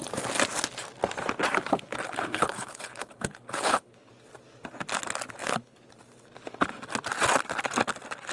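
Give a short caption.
Foil-wrapped trading-card packs crinkling as hands sort and stack them, with an opened cardboard box being handled; the rustling comes in irregular bursts with short pauses.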